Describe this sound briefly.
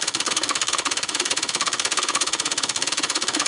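1973 Kenner cassette movie projector running as its hand crank is turned.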